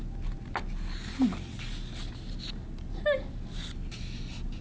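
A paper page of a picture book being turned, with a click and a soft rustle. Near the end comes a brief high-pitched vocal sound, a short nasal 'hmmph'.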